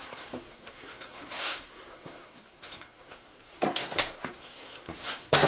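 Irregular footsteps and scuffs across a debris-strewn floor, with the loudest clusters about three and a half and five and a half seconds in.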